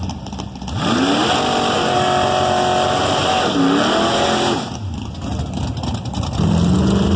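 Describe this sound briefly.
1979 Chevrolet Malibu drag car doing a burnout.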